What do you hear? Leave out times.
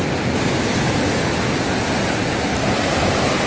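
South Atlantic surf breaking offshore and washing up a sandy beach in a steady, even rush, with wind buffeting the microphone.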